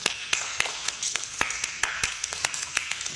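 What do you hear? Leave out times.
A small group clapping.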